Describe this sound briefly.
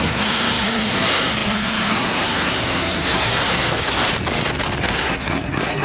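BMW Boxercup race motorcycle's boxer-twin engine at racing speed, its note falling as the rider brakes into corners and rising again under acceleration, several times over. Heavy wind noise on the microphone runs under it.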